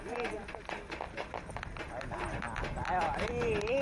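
Hooves of small ponies pulling sulky carts at a trot on a dirt track: a quick, irregular clip-clop of sharp hoof strikes over a low rumble of the moving carts.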